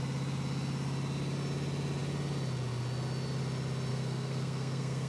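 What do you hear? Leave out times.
Turbocharged LS V8 of a Diamond T rat rod truck, heard inside the cab with no window glass.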